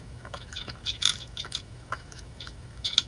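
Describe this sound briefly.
A cat crunching dry kibble.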